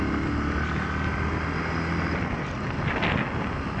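Motorcycle engine running at a steady pitch, with wind rushing over the rider's microphone while riding.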